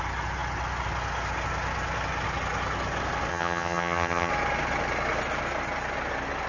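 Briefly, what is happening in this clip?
Diesel engine of a 1991 White/GMC semi tractor idling steadily.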